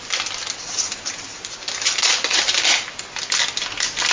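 Plastic bag holding a small replacement speaker crinkling as it is handled, with irregular sharp crackles.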